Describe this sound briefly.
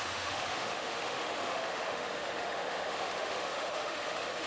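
Home-made wood chipper running under load as a log is fed into it.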